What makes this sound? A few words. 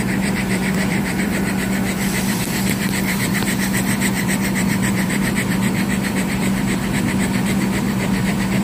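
dog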